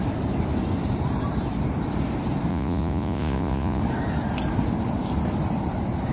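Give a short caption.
Outdoor ambience: insects trilling in a steady high band that swells and fades several times, over a low, even background rumble.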